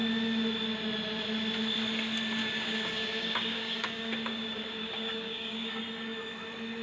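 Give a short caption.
A machine running with a steady, constant-pitched drone that slowly grows fainter, with a few faint clicks.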